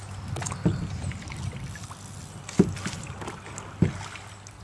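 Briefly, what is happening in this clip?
Plastic kayak knocking and water lapping at the hull.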